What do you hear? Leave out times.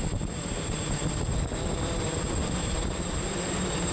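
Octocopter's electric motors and propellers whirring steadily, heard from the camera mounted on its frame, with a thin high whine over it.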